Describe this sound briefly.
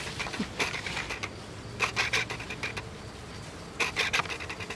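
Dry fallen leaves rustling and crunching in irregular bursts as two puppies run and wrestle through them.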